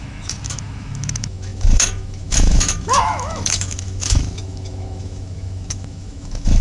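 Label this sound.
dog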